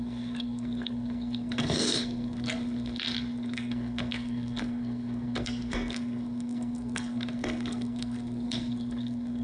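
A person chewing food close to the microphone, with scattered wet clicks and smacks and a louder smack about one and a half seconds in. A steady low hum runs underneath.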